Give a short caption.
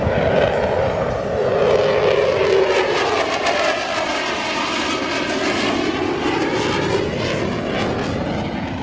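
F-16 fighter jet flying past, its engine noise swelling and fading with a sweeping whoosh that rises and falls in pitch.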